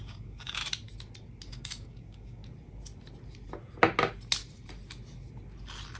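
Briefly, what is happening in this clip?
Small ticks and clicks of a precision screwdriver turning screws into a 3D-printed plastic fidget knife, with a few louder plastic clacks as the parts are handled.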